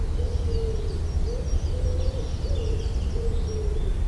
Stackpole, Pembrokeshire, UK - Listening to the birds
After a beautiful long walk with my friend Brenda, we ended up in this forest, where I stood for a while just listening to the assembled birds. It was a really sunny day. I heard wood pigeons, tits, robins and maybe also blackbirds? Recorded on EDIROL R-09 with just the onboard microphones.
9 April 2015, 15:00